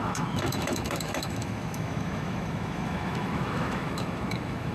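Ratchet and socket working a 10 mm bolt at the bottom of a car's fender: a handful of sharp, uneven metal clicks in the first second and a half. After that only a low steady background remains.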